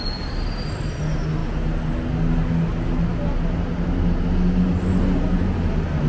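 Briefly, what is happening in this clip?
Steady traffic noise on a busy multi-lane city road.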